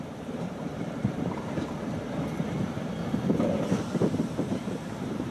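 SNCF BB 63000 diesel-electric shunting locomotive running steadily as it moves slowly away along the track, a low rumble.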